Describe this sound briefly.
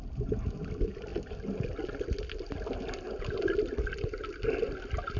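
Muffled underwater sound: water rushing and gurgling, with irregular knocks and thumps.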